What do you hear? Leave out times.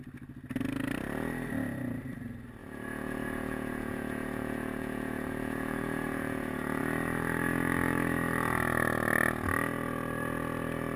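Quad's engine revving and running under load through deep snow.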